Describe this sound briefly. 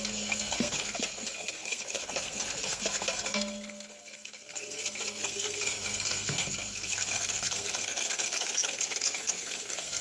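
Wire balloon whisk beating a dressing in a large stainless steel bowl, working the oil in: a rapid, continuous clatter of the wires against the metal.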